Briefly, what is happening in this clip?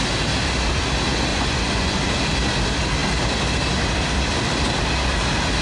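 Freight train of loaded open-top hopper cars rolling steadily past: a loud continuous rumble of steel wheels on rail, with faint high steady whining tones above it.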